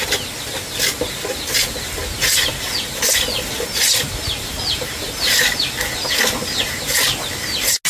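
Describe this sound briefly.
Repeated strokes of a hand tool scraping across wood, each a short rasp.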